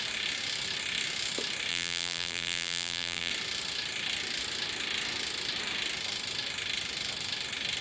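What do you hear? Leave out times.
American Classic rear freehub clicking as the wheel coasts, a fast steady buzz of pawl ticks with a faint regular pulsing. It eases slightly as the wheel slows down.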